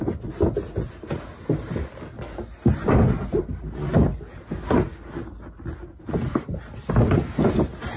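A paper shopping bag and a stiff cardboard gift box being handled and opened, making rustling and scraping with several dull knocks. The loudest knock comes about two and a half seconds in.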